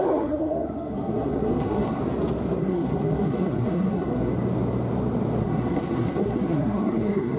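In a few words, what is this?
train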